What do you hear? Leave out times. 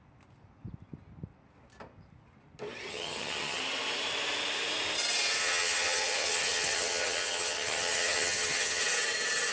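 Metal-cutting cold saw cutting through a piece of angle iron.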